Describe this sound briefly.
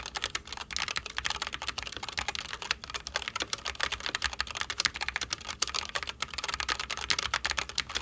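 Continuous fast typing on a SteelSeries Apex Pro keyboard with linear OmniPoint analog switches: a dense stream of key presses.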